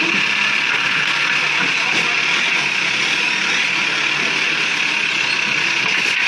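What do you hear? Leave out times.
Street traffic noise with vehicle engines running, a steady hum and hiss.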